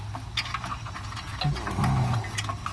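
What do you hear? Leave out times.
Scattered light clicks and taps of metal parts and wiring connectors being handled in an engine bay while a loosened cylinder head is worked free, over a steady low hum.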